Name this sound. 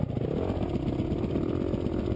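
dirt bike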